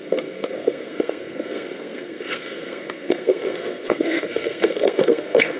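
Handling noise: scattered light clicks and knocks, few at first and coming thicker and louder over the last two seconds, over a faint steady hiss.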